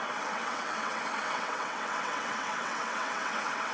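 Propane torch burning with a steady rushing hiss, its flame held on aluminum to heat it until it melts the brazing rod fed into the joint.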